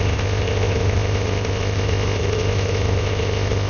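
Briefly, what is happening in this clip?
Massey Ferguson tractor's three-cylinder diesel engine running steadily under load while pulling a zero-till seed drill.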